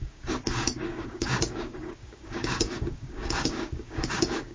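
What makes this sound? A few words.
clicking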